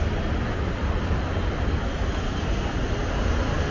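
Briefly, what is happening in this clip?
Steady road traffic on a wide multi-lane avenue: a continuous noise of cars running past, strongest in the low end, swelling now and then as vehicles pass close by.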